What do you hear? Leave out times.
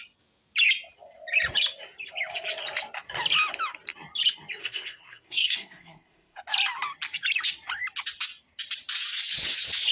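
A flock of budgerigars chirping and warbling. Short, separate chirps come first.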